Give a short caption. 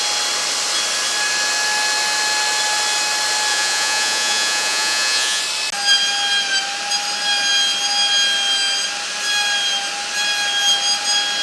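Electric plunge router running at full speed while its bit cuts along the edge of a wooden board.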